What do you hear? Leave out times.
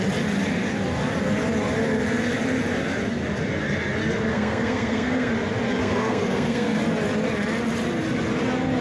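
Several race car engines running together on a dirt speedway oval, their pitches wavering up and down as the cars lap. The sound is loud and continuous.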